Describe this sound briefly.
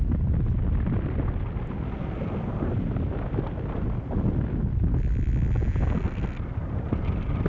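Loud, steady buffeting of the airflow on the microphone of a harness-mounted GoPro during paraglider flight: a deep rumble of wind noise, swelling and easing a little.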